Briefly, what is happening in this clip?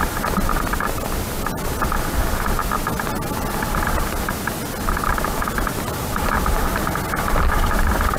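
Mountain bike rattling and ticking in rapid clusters over a low rumble as it rolls down a rough dirt forest trail.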